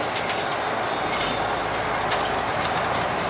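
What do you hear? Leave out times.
Inside a moving coach bus: a steady rumble of engine and road noise, with scattered light clicks and rattles.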